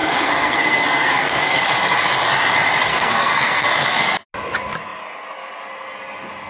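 OO gauge model train running along the track, heard from on board: a steady mechanical rattle with a whine and occasional sharp clicks. About four and a half seconds in it cuts off abruptly to a much quieter steady hum.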